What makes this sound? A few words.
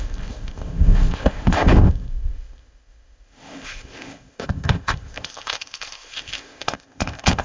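car engine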